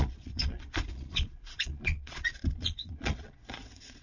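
A chisel prying and scraping out soaked, rotted wood and rigid foam insulation from a motorhome's cab-over bunk floor: a quick irregular run of crunches, scrapes and short squeaks, thinning out near the end.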